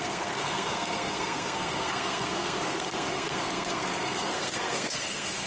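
Gas wok burner running at full flame with noodles and cabbage sizzling as they are stir-fried with chopsticks, a steady noise throughout. One sharp click about four and a half seconds in.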